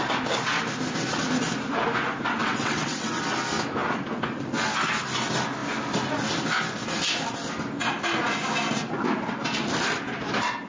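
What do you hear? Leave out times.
Workshop noise of aluminium ladder parts being handled on a metal work table: irregular knocks, clinks and scraping of metal profiles over a steady machine hum.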